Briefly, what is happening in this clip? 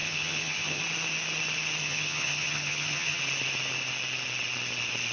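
Cole carbon rear hub's freehub ratchet buzzing loudly as the mountain bike's rear wheel freewheels, its pitch slowly falling as the wheel slows.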